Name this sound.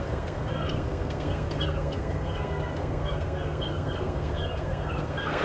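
bird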